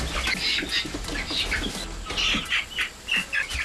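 Young hens squawking and calling in many short, high calls while being lifted by hand and set down in a pen, with a few sharp knocks and flaps among them.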